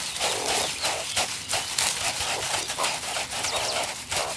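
Meerkat digging in dry sand: rapid, repeated scratching and scraping as its claws throw sand, with a few bird chirps near the end.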